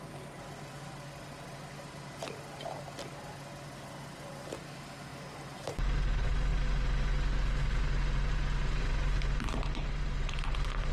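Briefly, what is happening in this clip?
A car engine idling close by as a steady low drone.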